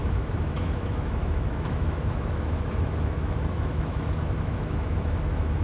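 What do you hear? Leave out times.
Steady low mechanical rumble and hum with scattered faint clicks, sped up fivefold.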